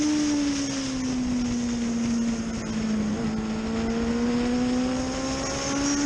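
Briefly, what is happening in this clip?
Onboard sound of a racing engine at speed on a circuit.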